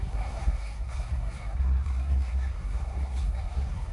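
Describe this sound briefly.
A Mark 3 coach of an HST train running at speed, heard from inside the passenger cabin: a steady, loud low rumble of wheels on rail, with a few faint clicks.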